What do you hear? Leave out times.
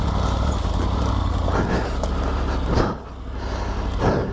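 Triumph Tiger 900 GT Pro motorcycle's three-cylinder engine labouring at low revs as it struggles up a rough bush track, with scattered clicks and knocks from sticks and brush.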